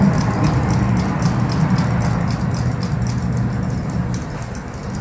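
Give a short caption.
Battery-powered WoLover robotic fish toys swimming in a plastic basin of water, their tail motors giving a fast, steady ticking rattle over a low hum.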